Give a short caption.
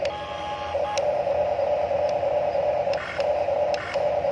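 Huina RC toy excavator's small electric gear motors whining steadily as the boom, arm and tracks are worked, breaking off briefly several times between moves, with a few light clicks.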